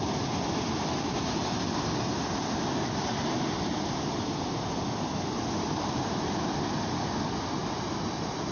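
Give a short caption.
Sea surf breaking and washing up a sandy beach: a steady rush that slowly swells and eases.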